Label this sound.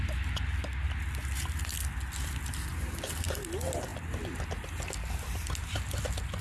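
human voice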